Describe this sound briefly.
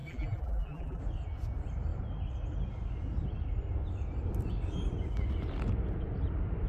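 Outdoor garden ambience: a steady low rumble under small birds.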